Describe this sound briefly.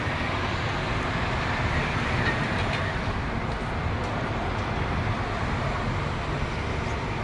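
City street traffic: a steady rumble of passing trucks, buses and cars.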